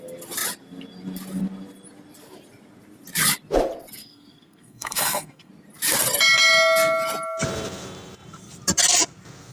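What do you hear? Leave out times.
Steel shovels scraping and rasping through a heap of cement-and-sand mix on a concrete floor, in irregular strokes as the mix is turned.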